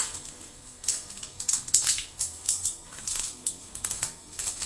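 A 2013-14 SPx hockey card pack's shiny wrapper being torn open and crinkled, then the cards handled. Irregular sharp crackles, loudest at the very start.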